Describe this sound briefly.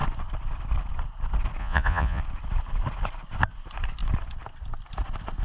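Mountain bike rattling and clattering as it rides over a rough dirt and gravel trail, with many irregular knocks and clicks over a steady low rumble.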